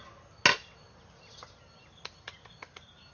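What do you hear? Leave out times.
Birds chirping in the background, with scattered sharp clicks and knocks.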